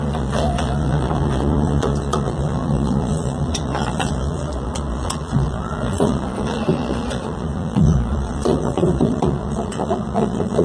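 Scattered metal clicks and knocks as the steel mechanism mounting plate and spring of a Brastemp washing machine are handled and set in place on the tub, over a steady low hum. The sharpest knocks come in a cluster about seven and a half to eight and a half seconds in.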